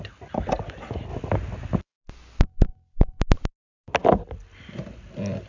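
A quick run of five or six very loud knocks close to the pulpit microphone, all within about a second near the middle, loud enough to clip.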